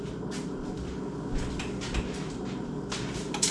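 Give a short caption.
Kitchen handling sounds.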